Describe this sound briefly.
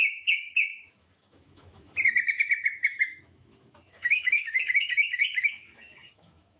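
Yellow-vented bulbul (trucukan) calling.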